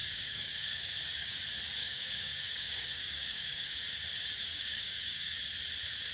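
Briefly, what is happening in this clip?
Dense insect chorus: a loud, steady, high-pitched drone that does not change.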